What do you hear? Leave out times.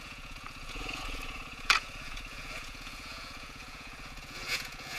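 Enduro dirt bike's engine running and revving over rough trail, with sharp knocks and clatter from the bike over rocks and roots.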